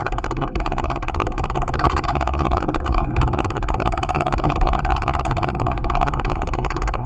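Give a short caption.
Steady road and engine noise of a car cruising at highway speed, heard inside the cabin, with a steady hum running underneath.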